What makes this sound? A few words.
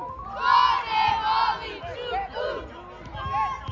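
children cheering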